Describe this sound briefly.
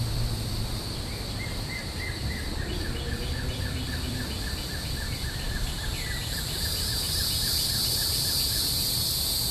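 Hieroglyphic cicada (Neotibicen hieroglyphica) singing.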